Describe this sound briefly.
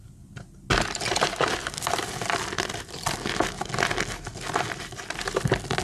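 Reformed Magnesia gym chalk blocks crushed between the palms, crumbling and crackling into powder in several long bouts with a few sharp snaps.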